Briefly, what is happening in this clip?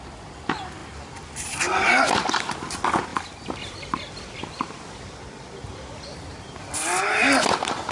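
Tennis ball bounced on a hard court.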